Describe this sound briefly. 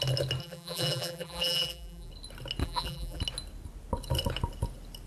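Handfuls of crumbled wax poured into a glass jar.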